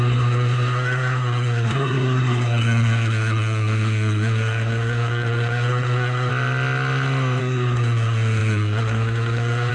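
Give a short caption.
Mini moto racing bike engine running hard on track.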